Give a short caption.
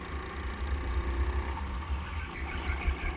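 Go-kart running around the track, heard from a camera mounted on the kart.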